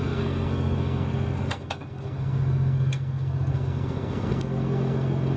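Fishing boat's engine running with a steady low drone, with a few sharp clicks around one and a half, two and a half and four and a half seconds in.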